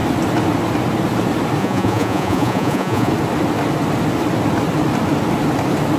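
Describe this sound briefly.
Steady rain falling on a garden, an even hiss that keeps up without a break.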